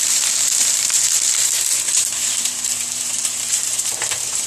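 Battered and breaded veal brain pieces frying in shallow oil in a pan: a steady sizzle with scattered crackles, thinning out after about two seconds.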